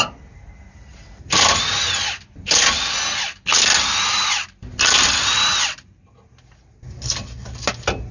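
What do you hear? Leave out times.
Cordless impact wrench running in about seven short bursts, spinning the nuts off the rear sway bar end links.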